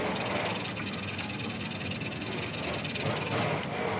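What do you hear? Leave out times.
Light handling sounds of hands working at a bonsai trunk: rustling, and a few sharp clicks.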